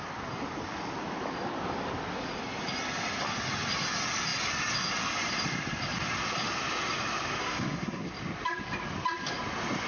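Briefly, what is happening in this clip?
Steam locomotive working slowly past with its train.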